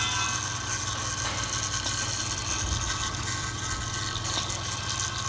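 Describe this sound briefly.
Step feeder for axle shafts running.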